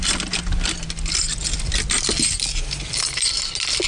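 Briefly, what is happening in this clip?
Metal treble hooks and split rings on a large muskie lure clinking and jangling as it is handled, with scattered small clicks and knocks throughout.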